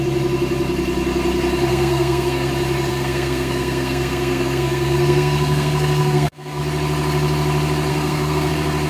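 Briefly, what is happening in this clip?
Infiniti G37 sedan's 3.7-litre VQ V6 idling steadily through a catalytic-converter-delete exhaust with test pipes.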